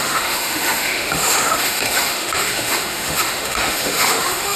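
Spice masala sizzling in a black kadai as a wooden spatula stirs it, with a few sharp knocks of the spatula against the pan, the loudest about two and a half and almost four seconds in.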